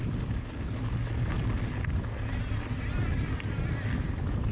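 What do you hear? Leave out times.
Wind buffeting the microphone over the rumble of mountain bike tyres rolling down a dirt trail.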